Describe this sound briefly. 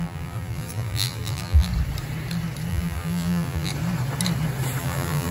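A child's small quad (four-wheeler) running at low speed.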